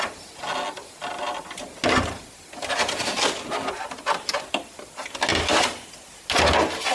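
Hard plastic clicks and knocks as the RC car's body shell and chassis parts are handled and shifted by hand, a string of separate knocks with two louder ones near the end.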